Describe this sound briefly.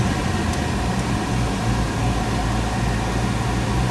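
Car's engine and road noise heard from inside the cabin as it climbs a parking ramp: a steady low rumble with a constant engine hum.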